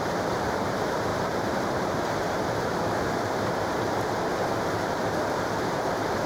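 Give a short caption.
Very heavy rain pouring down: a steady, unbroken rush of a torrential downpour.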